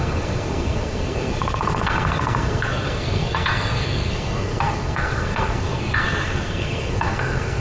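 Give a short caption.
Wild turkeys gobbling.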